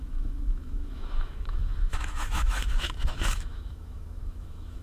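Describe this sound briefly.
Low, steady rumble of the Jeep ride on a dog's collar camera.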